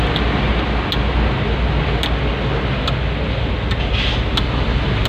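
Light, irregular clicks and ticks, roughly one a second, from hands working wiring and plastic parts behind an opened truck dashboard panel, over a steady low hum.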